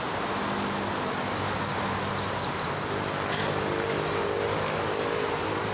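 Outdoor ambience: a steady hiss under a low engine hum, with a short run of high chirps about one and a half to two and a half seconds in.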